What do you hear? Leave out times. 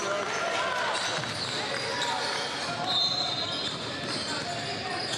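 Sounds of an indoor basketball game: a basketball being dribbled on a hardwood court under steady chatter from many players and spectators, echoing in a large gym.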